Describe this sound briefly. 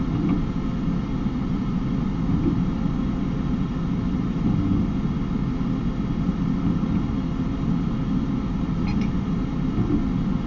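Steady low hum of an automated visual field test machine running a glaucoma test.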